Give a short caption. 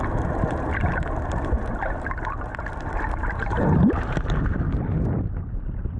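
Muffled rushing and gurgling water heard through an action camera's waterproof housing held just under the surface, with bubbling and dull knocks.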